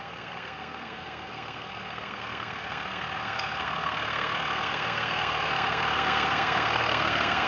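Lifted second-generation Dodge Ram's Cummins diesel running as the truck drives in and pulls up close, growing steadily louder as it approaches.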